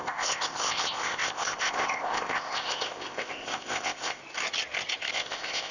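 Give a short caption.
Garden rake dragged through loose, freshly turned soil in quick repeated strokes, a rapid scratchy scraping.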